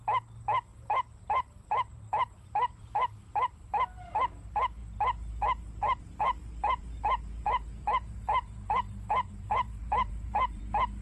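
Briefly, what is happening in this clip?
White-breasted waterhen calling.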